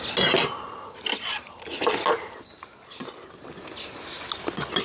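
Close-miked eating: chewing and mouth sounds, with scattered sharp clicks of spoons against stainless steel bowls.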